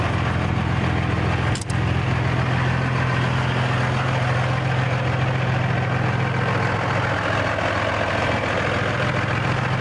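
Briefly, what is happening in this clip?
Semi truck's diesel engine idling steadily.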